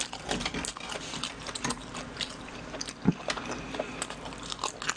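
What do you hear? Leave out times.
Close-miked chewing and biting of BHC cheese balls, fried dough balls with a soft cream-cheese filling: a continuous run of small, sharp crunches and chewing.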